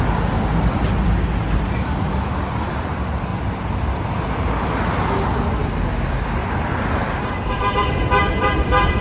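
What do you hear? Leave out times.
Busy city street traffic: buses and cars running past.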